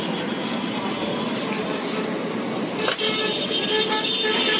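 Street traffic noise from passing road vehicles. From about three seconds in, a vehicle horn sounds in short toots.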